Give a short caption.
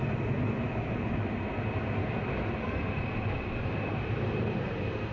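Boeing 737-800's twin CFM56 turbofans at go-around thrust as the airliner climbs low overhead.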